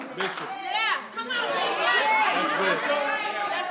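Congregation calling out overlapping responses during a sermon, many voices at once in a large hall, with one high exclamation about a second in.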